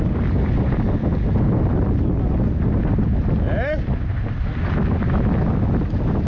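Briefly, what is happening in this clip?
Heavy wind buffeting the microphone of a mountain bike rolling downhill, over the steady rumble of knobby tyres on loose gravel.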